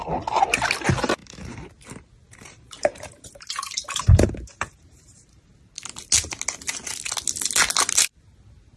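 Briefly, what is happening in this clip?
Water sloshing and splashing as hands work in a plastic tub of water, peeling open a soaked surprise egg.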